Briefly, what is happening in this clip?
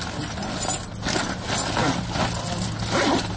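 Rustling and small clinks from fabric and belongings being handled in a car's cabin, over a steady low hum.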